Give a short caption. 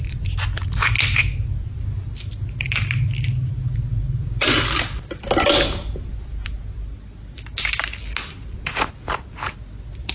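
Small plastic toy-shaped containers being handled and snapped open and shut, with sharp plastic clicks and short crinkly rustles scattered throughout, over a low steady hum.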